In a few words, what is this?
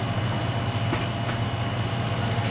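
machine hum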